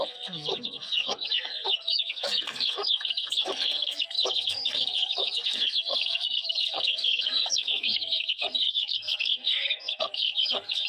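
A brood of young chicks peeping nonstop in rapid, high-pitched cheeps, with a black hen clucking in lower, shorter calls among them.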